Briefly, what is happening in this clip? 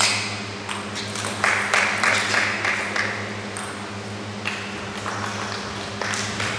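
Table tennis rallies: the ball clicks sharply off the bats and the table in quick exchanges, with short pauses between points. A steady low hum runs underneath.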